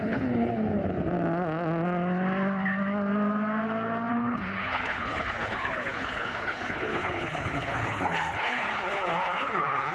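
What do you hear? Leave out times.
Turbocharged World Rally cars, among them a Ford Fiesta RS WRC and a Citroën DS3 WRC, passing one after another at speed on a tarmac stage. Their engines rev up and fall back through gear changes.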